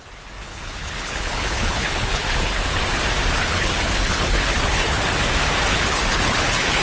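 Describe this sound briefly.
Rain falling.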